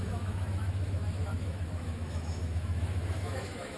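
A vehicle engine running close by as a steady low rumble that fades just before the end, under the chatter of a crowd of people.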